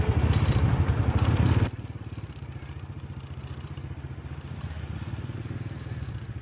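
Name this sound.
motorbike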